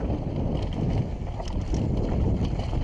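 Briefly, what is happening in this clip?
Wind rushing over a helmet-mounted camera's microphone while a downhill mountain bike rolls fast over a dry dirt trail. Tyres crunch on loose dirt and small stones, and the bike gives many small rattles and knocks.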